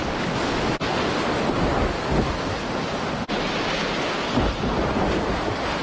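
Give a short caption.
Whitewater rapids rushing and splashing close by as a kayak runs through them.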